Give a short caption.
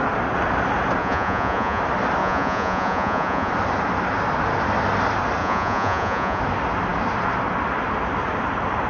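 Distant multi-lane highway and city traffic: tyre and engine noise blended into one continuous hum with no single vehicle standing out, swelling slightly now and then.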